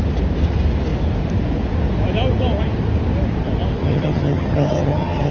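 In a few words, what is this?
voices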